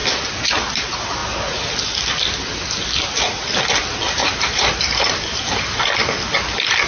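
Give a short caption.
Close-miked chewing of a mouthful of food: a steady run of small, quick wet crunches and mouth clicks.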